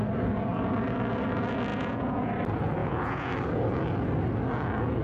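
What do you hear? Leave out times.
Airplane flying overhead.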